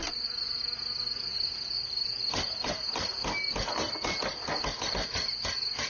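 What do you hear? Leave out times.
Steady, high-pitched chirring of insects, with bursts of rapid clicking breaking in several times.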